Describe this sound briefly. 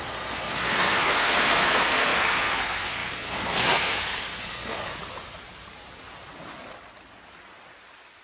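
Small waves washing in over sand.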